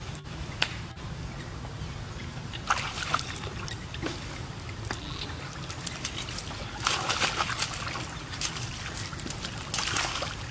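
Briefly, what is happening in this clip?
Shallow pond water splashing and sloshing as macaques jump, wade and climb through it.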